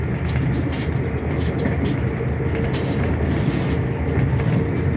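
Passenger train running at speed, heard from inside the carriage: a steady low rumble of wheels on rail with a constant hum and scattered light high ticks.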